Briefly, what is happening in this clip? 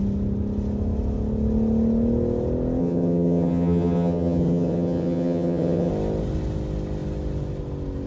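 BMW M3 Competition's twin-turbo inline-six engine lapping a racetrack under hard throttle.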